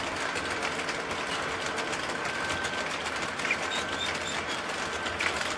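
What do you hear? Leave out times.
O gauge three-rail model train running.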